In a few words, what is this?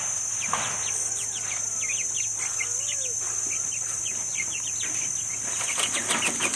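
chicken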